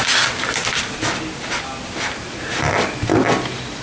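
Fingers and a paper towel rubbing soaked transfer-paper backing off a T-shirt print: a few short scrubbing strokes in the first second, then two louder ones about three seconds in. The wet paper is coming away in little pieces.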